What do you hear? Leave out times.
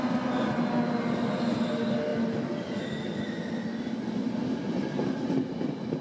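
Electric locomotive-hauled Frecciabianca train passing at speed.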